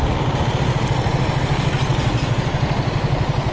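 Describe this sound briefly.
RKS K-Light 202 motorcycle engine pulling away and accelerating through the gears. Its pitch rises in each gear and drops at each shift, several times over.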